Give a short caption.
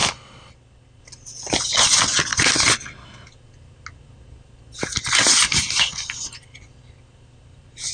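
Paper being folded and unfolded by hand.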